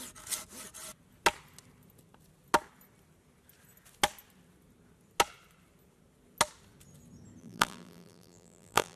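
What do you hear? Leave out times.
A hand saw cutting into a log in quick back-and-forth strokes.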